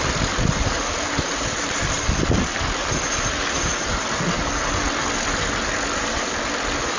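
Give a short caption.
Steady rumble and rushing noise from riding along a rough rural lane, picked up by the moving camera's microphone, with scattered knocks and rattles from bumps in the surface.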